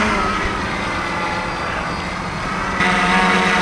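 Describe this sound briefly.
Dart 450 quadcopter's electric motors and propellers buzzing in flight, the pitch wavering up and down with the throttle.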